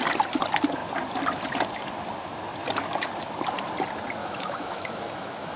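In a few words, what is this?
bucket splashing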